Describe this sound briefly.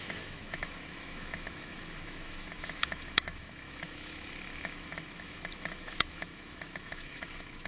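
Dirt bike riding a rough dirt track: the engine running under way beneath a steady rushing noise, with sharp knocks and rattles as the bike hits bumps.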